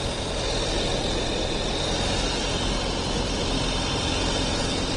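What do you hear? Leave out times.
Ural sidecar motorcycle's air-cooled boxer twin engine running steadily while cruising, mixed with road and wind noise.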